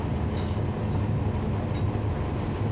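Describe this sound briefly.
Inside a NABI 40-foot transit bus with a Cummins ISL9 inline-six diesel and ZF Ecolife six-speed automatic transmission: steady engine and drivetrain rumble, with a thin whine from the transmission.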